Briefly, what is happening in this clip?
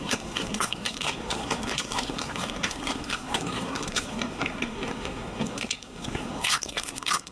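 Close-miked crunching and chewing of crispy fried food, fried chicken and french fries.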